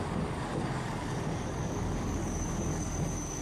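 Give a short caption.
Class 158 diesel multiple unit running slowly into the platform.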